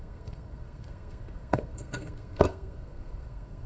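Three small, sharp metallic clicks, the last the loudest, as watchmaker's steel tools (screwdriver and tweezers) touch the ETA 2472 watch movement in its case.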